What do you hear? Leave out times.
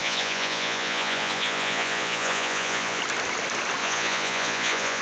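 Steady rush of a small stream flowing between snow-covered banks, with a few faint clicks.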